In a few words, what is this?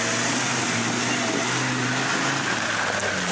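4x4 engine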